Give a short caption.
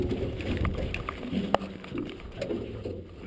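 Muffled handling noise from picking a salmon gillnet on a boat: irregular knocks and clicks over water sloshing, dulled by a waterproof camera housing.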